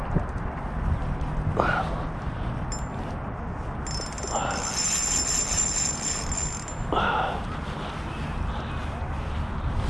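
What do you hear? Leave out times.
Wind noise on the microphone over rippling water, a steady low rush.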